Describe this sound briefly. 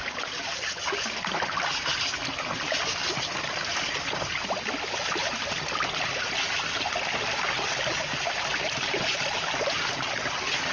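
Water trickling and splashing steadily.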